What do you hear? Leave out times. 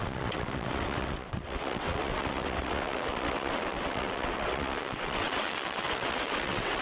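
Sea surf washing up a gently sloping beach at low tide, with wind rumbling on the microphone. The sound is steady and continuous, with no distinct single events standing out.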